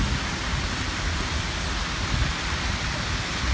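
Wind rumbling unevenly on the microphone over a steady faint hiss, with one small knock right at the start.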